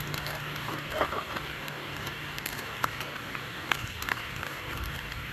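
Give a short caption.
Chicken wings sizzling on a flat stone slab heated by a wood fire, with the fire crackling and frequent small pops.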